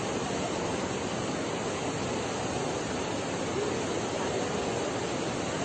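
Loud, steady rush of a fast whitewater mountain river tumbling over boulders.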